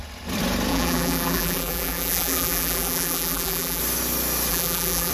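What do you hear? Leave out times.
Norwood LumberMax HD38 sawmill's gas engine idling steadily.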